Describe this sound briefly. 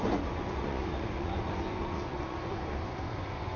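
Tobu 9000 series electric commuter train running: a steady rumble of wheels on the track, with motor tones that slowly drift lower in pitch and a few faint clicks.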